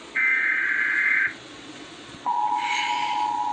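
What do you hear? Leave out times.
Emergency Alert System tones played through a TV.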